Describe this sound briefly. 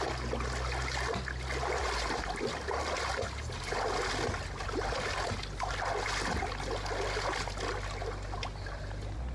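Shin-deep water in an inflatable pool splashing in a steady rhythm as legs march high through it, each step a slosh and slap of water.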